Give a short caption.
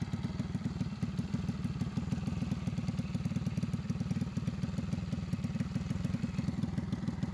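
Predator 212cc single-cylinder four-stroke engine running steadily at idle.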